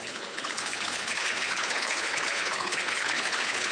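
Audience applauding. It begins with scattered claps about half a second in and fills out into steady applause within a second.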